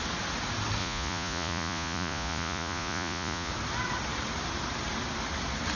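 Steady hiss of fountain water spraying and splashing into a pool, with a few faint clicks near the end.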